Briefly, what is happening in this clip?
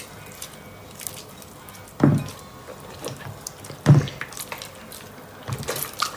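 Sticky pink glue slime being squeezed and kneaded by hand in a plastic bowl.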